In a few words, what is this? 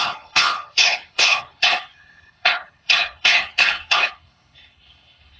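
hammer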